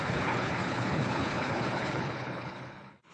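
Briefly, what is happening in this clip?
Large coach bus engine running in a steady drone.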